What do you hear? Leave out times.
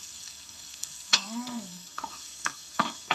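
Diced onion and ginger sautéing in hot oil in a frying pan, a steady sizzle, with a spatula clicking and scraping against the pan as it is stirred.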